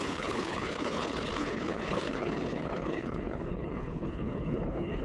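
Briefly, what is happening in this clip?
Rocket motor of a ballistic missile at lift-off: a loud, steady rush of exhaust noise with a slow wavering sweep through its tone.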